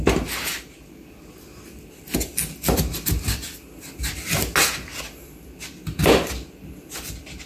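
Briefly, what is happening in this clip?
Paring knife cutting peeled raw potatoes into large chunks by hand.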